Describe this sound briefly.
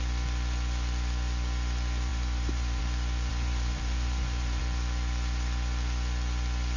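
Steady electrical mains hum with its overtones and a hiss underneath, from the sound system's audio line.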